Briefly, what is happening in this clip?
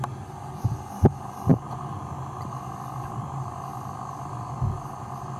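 Water agitated and bubbling in a basin around a submerged work boot: a steady hum with irregular soft knocks and pops scattered throughout.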